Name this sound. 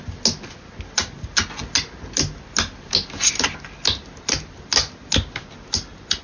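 slime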